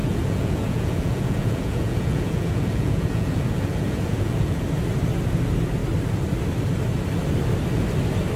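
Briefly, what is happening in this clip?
Steady engine and air noise heard inside an aircraft cabin in flight: a constant low rumble with no change.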